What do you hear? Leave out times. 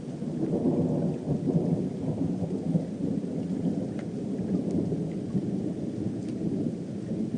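Thunder rolling.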